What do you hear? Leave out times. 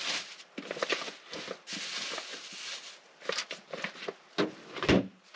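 Hands rummaging in a hard plastic cooler packed with ice: plastic-wrapped food rustling and ice shifting in stretches, with small knocks.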